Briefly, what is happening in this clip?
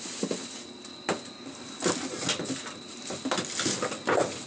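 Plastic film, bubble wrap and cardboard boxes being shifted and dug through by hand.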